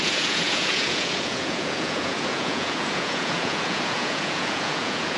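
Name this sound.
stream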